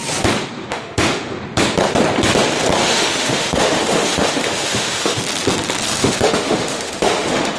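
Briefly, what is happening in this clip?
Many fireworks going off together.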